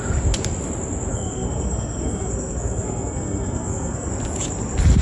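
Crickets chirping in a steady high-pitched trill, with a dull low thump near the end.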